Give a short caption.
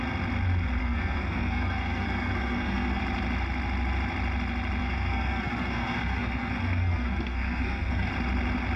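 Formula Vee race car's air-cooled Volkswagen flat-four engine running at low revs, heard from the open cockpit while the car rolls slowly.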